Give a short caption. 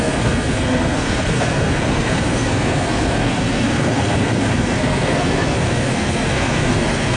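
Empty coal hopper cars of a freight train rolling past, a steady rumble and clatter of steel wheels on the rails.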